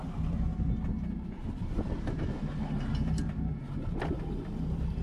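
A boat's engine running steadily, with wind buffeting the microphone and a couple of sharp knocks about one and a half and three and a half seconds in.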